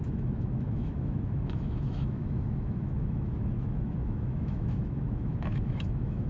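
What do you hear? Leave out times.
Steady low rumble of an Airbus A380's cabin noise in flight, with a few light clicks and rustles of paper cards being handled now and then.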